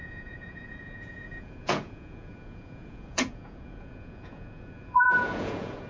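Class 314 electric train sounds: a steady low hum with a high whine, two sharp clicks, then a loud clunk carrying a brief two-note tone that fades over about a second and a half.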